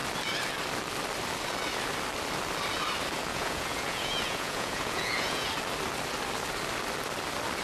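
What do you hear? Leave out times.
Heavy rain falling steadily on a waterlogged dirt yard, an even hiss of drops splashing into standing water.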